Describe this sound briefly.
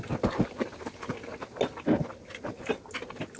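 Chewing and biting into sushi rolls close to the microphone.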